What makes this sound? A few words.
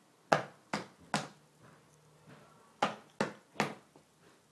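knocking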